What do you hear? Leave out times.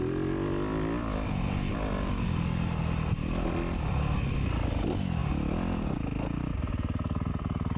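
Dirt bike engine being ridden hard, its pitch rising and falling over and over as the throttle is opened and closed and the gears change.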